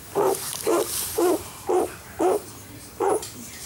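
A man imitating a dog barking with his voice, made to sound muffled as if from another room: about six short barks with gaps between them.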